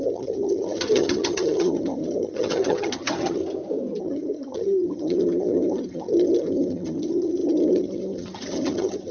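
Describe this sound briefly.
A flock of domestic breeding pigeons cooing without a break, many calls overlapping in a small room.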